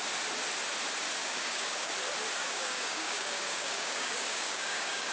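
Whitewater rapids of a slalom course rushing steadily, an even unbroken roar of churning water.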